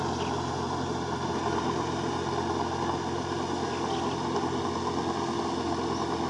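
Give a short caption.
Tractor's diesel engine running steadily under load as it rotavates a flooded rice field, churning the mud into puddle.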